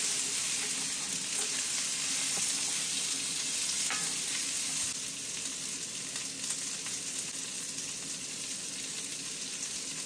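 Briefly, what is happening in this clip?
Chicken and vegetables stir-frying in a pan on high heat, sizzling loudly.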